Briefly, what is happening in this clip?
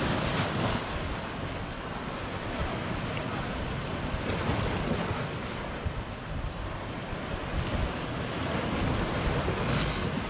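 Sea surf breaking and washing against a rocky shore, with wind buffeting the microphone.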